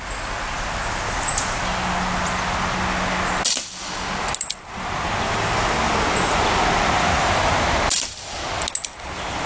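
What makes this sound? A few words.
BB pistol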